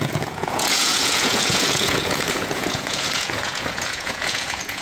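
8 mm fishing pellets poured from a bag into a bait boat's plastic hopper, a dense rattling rush of many small pellet impacts. It starts about a second in, loudest at first, and slowly tails off as the pour thins.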